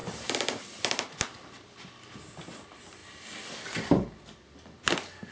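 A scatter of short sharp clicks and taps in quick clusters, with a heavier dull thump about three and a half seconds in.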